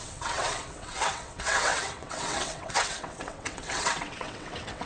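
Wooden spatula stirring and scraping against a steel pan of hot sugar syrup in repeated strokes, about one or two a second, growing fainter near the end.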